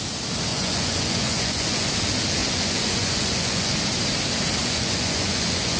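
Steady rushing of river water, a constant even noise heavy in the low end.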